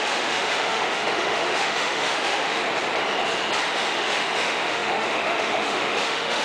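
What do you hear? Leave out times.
New York City subway train running in along an underground platform.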